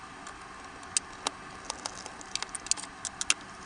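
Scattered light clicks and taps of a plastic Ryobi 18V battery pack being handled and turned over on a table, with the small knock of tools being picked up and set down, as the pack is worked at to get it open.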